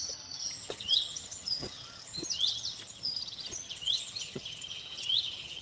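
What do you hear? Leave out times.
Birds calling.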